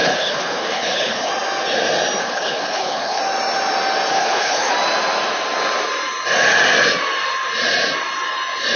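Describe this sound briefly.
Cordless stick vacuum cleaner switching on and running with a high motor whine.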